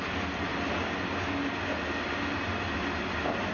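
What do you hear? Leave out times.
A long freight train of wagons loaded with steel coils rolling past at a steady pace, its wheels running continuously over the rails.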